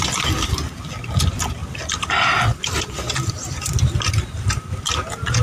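Crisp, irregular clicks and crunches of raw vegetables being bitten and chewed: small round green eggplants and long beans, close to the microphone, with a short noisier crunch about halfway through.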